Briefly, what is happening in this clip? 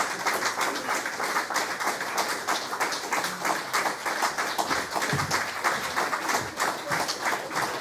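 A concert audience clapping steadily without a break.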